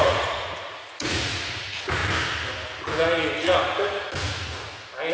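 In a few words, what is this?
basketball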